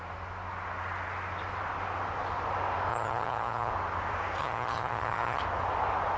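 New Holland T7060 tractor's six-cylinder diesel engine working under load, pulling a plough through the soil: a steady drone that grows louder over the first three seconds and then holds. Two brief high bird chirps sound about three seconds in and near seven seconds.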